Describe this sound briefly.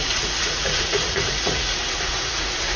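Chopped chicken and tomato sizzling steadily in a nonstick frying pan as a wooden spatula stirs and scrapes through it, with now and then a sharper knock of the spatula against the pan.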